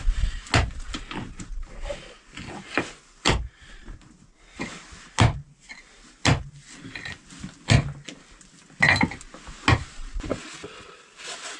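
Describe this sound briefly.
A hand pick striking into hard, stony earth.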